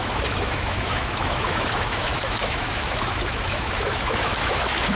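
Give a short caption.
Running water.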